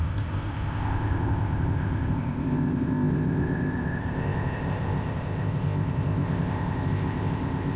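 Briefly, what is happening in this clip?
Boat motor running under way with wind on the microphone.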